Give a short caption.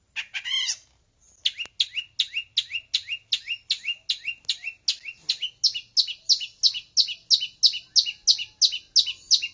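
Long-tailed shrike (cendet) calling.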